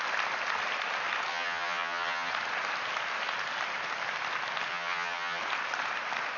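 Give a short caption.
Large audience applauding steadily.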